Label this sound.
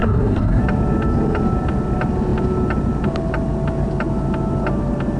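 turn signal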